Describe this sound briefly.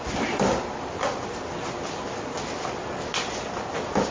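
Scattered small clicks and knocks of a screwdriver working on the jet-ski handlebar's throttle housing.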